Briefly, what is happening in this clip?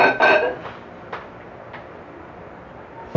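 Kitchenware clattering on a tiled counter as a cut-glass serving plate is set down and a stainless steel mixing bowl is lifted.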